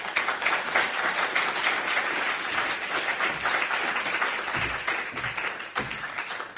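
Lecture-theatre audience applauding, beginning right after the speaker's closing thanks and dying away near the end.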